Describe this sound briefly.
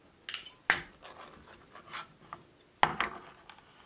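Clicks, knocks and scraping of a metal sardine tin being handled on a wooden cutting board.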